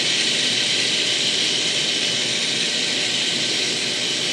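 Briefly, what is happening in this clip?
N-scale model freight train running on track: a steady mechanical whirring rattle from the locomotive motors and the wheels on the rails. It grows louder as the two diesel locomotives pass close, peaks.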